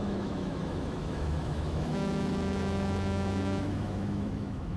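Car driving fast, with loud, steady engine and road noise. A long, deep horn blast starts about two seconds in and lasts nearly two seconds.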